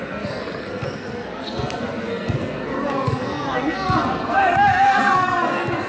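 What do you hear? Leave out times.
Volleyball being played in a large sports hall.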